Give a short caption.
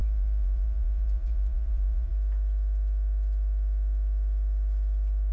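Steady low electrical mains hum with a ladder of higher overtones, unchanging throughout.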